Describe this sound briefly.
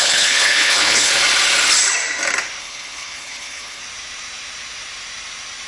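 12S-converted Losi DB XL-E's brushless motor and drivetrain given a full-throttle burst while the car is held down.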